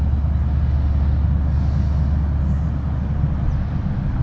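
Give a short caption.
Steady low engine drone, unbroken throughout.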